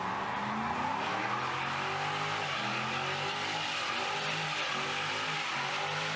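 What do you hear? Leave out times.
Ford Mustang convertible doing a burnout: the engine is held at high revs, its pitch rising and falling, while the spinning rear tyre screeches against the asphalt.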